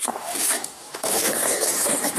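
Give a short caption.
Scissors cutting through the tape and cardboard of a shipping box, with irregular scraping, snipping and rustling of the cardboard flaps.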